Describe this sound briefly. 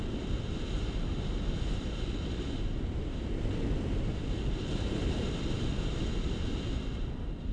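Wind buffeting the microphone of a camera on a tandem paraglider in flight.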